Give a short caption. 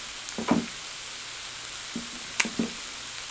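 Salmon and egg sizzling in butter on a ridged grill pan, with chopsticks clicking and scraping against the pan as the pieces are turned quickly.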